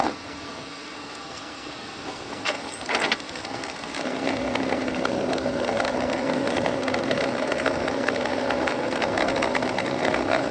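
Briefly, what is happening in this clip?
A few short metallic clinks.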